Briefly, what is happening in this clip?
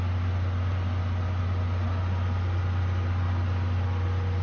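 A standing train's machinery hums low and steady, heard from the conductor's doorway.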